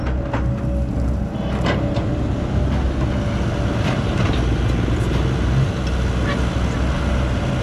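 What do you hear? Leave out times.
Caterpillar 312B hydraulic excavator's diesel engine running steadily under load while it digs, with a thin steady whine over the rumble.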